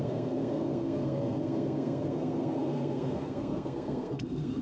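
Propane melting furnace burner running with a loud, steady roar, which cuts off suddenly about four and a half seconds in; a single sharp click follows near the end.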